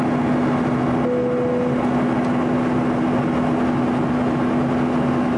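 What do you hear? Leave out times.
Cabin noise of a Boeing 737-800 airliner in flight: a steady drone of its CFM56 turbofan engines and airflow with a constant low hum.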